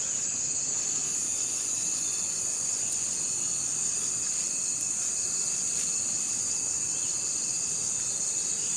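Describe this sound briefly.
A steady chorus of insects in the forest: one continuous high trill with a weaker pulsing trill below it, and a few faint clicks.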